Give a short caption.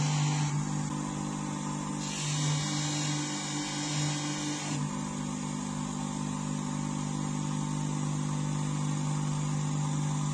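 Bench grinder motor running with a steady hum as a hook knife's curved blade is honed on its spinning felt wheel charged with abrasive paste.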